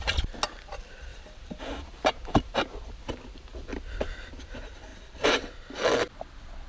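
Rubbing and scraping with scattered sharp clicks and knocks from tire-changing work on a motorcycle wheel, with two longer, louder scrapes near the end.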